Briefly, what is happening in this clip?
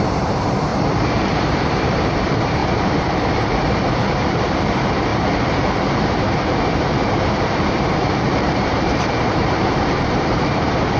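Steady in-flight cabin noise of a Boeing 787-9 jet airliner: engine rumble and the rush of air past the fuselage, heard inside the cabin.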